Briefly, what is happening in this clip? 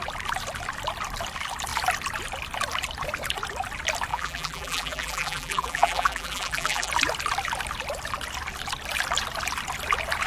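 Small mountain stream tumbling in a short cascade over boulders into a rocky pool: a steady, even rush of splashing and trickling water with fine flickering detail and no pauses.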